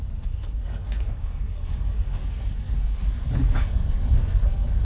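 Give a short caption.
Car cabin noise while driving slowly: a steady low rumble of engine and tyres, growing a little louder as the car speeds up.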